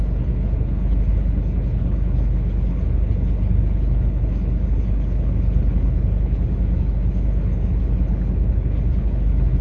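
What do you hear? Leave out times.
Long intermodal freight train of double-stacked containers and trailers on flatcars rolling past, a constant low rumble heard from inside a waiting car.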